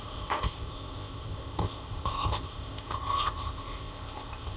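Pesto pasta being stirred and tossed in a nonstick frying pan with a spoon, the spoon scraping and clacking against the pan a few times while the pasta fries lightly as it toasts.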